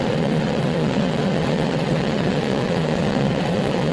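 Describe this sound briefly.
A freight train of tank wagons rolling past, its wheels making a steady, unbroken noise on the rails.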